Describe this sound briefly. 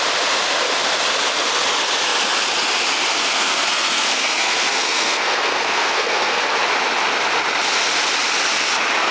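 River water rushing steadily over rock rapids and small cascades, a constant even rush that does not let up.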